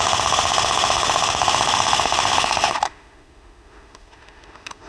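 Airsoft rifle firing a long full-auto burst: a fast, even stream of shots that cuts off about three seconds in.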